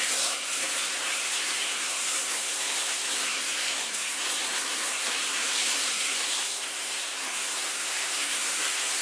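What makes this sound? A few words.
shower spray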